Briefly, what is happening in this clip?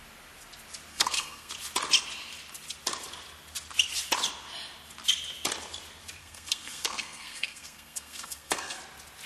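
Tennis rally: rackets strike the ball back and forth, with ball bounces in between.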